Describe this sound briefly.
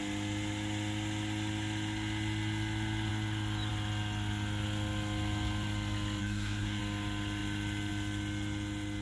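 Rotax 582 two-stroke engine of a Bushbaby light aircraft running at low power while the plane taxis.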